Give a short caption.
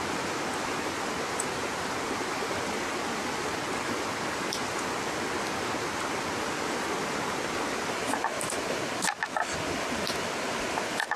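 River water flowing steadily over its shallow, stony bed.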